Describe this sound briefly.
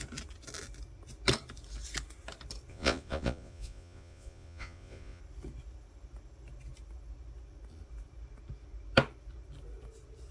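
Scattered small clicks, taps and scrapes of hand tools and parts being handled on an opened iPhone 14 Pro (film peeled off, the battery pried out with a card, plastic pry tools on the metal frame), over a steady low hum. A few sharper clicks stand out among the softer handling noises.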